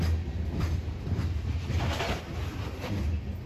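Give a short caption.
Coal cars of a freight train rolling past: a steady low rumble with wheels clacking over rail joints.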